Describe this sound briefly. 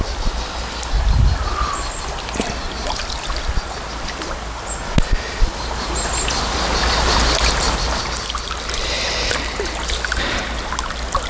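A shallow stream runs over stones, with a steady low rumble on the microphone and scattered clicks and knocks from handling the rod and reel.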